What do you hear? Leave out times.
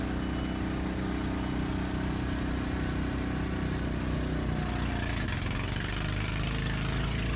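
Steady, loud machinery drone.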